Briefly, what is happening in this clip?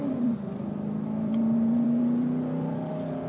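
A 2007 Ford Expedition's 5.4-litre V8 heard from inside the cabin while accelerating.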